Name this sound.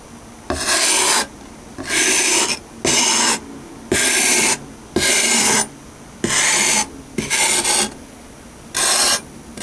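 kinetic sand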